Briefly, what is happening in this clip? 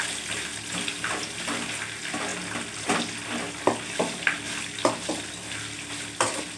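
Sliced onions, curry leaves and peanuts sizzling in hot oil in a metal pot, stirred with a wooden spatula that scrapes and knocks against the pot at irregular moments.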